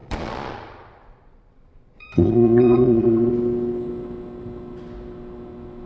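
A microwave oven door shutting, then two short keypad beeps about two seconds in as the quick-start button is pressed twice. The oven then starts running with a steady hum, louder at first and then settling, for the heating stage after defrosting a frozen breakfast sandwich.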